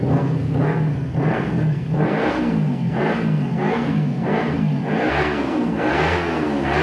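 Kawasaki Ninja 250R's parallel-twin engine idling, then revved in quick throttle blips about twice a second, each rev rising and falling in pitch.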